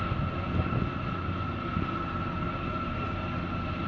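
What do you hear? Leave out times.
Steady diesel engine drone of a harbour tug and a large container ship passing close by, a low rumble with a steady high whine on top, growing gradually louder as the vessels come nearer.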